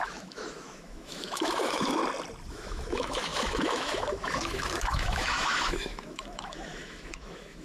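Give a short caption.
Close handling noise of a spinning reel: fingers rub and work the reel's metal folding handle, in rough scraping bursts.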